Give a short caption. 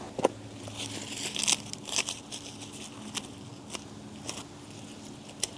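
Dry, crisp hosta leaves crackling and tearing as they are pulled and cut out of the plant by hand.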